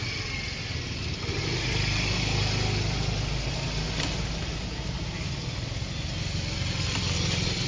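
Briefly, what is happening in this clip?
Riding in a pedal-powered pedicab sidecar: a steady road rumble with motor traffic going by, louder at times.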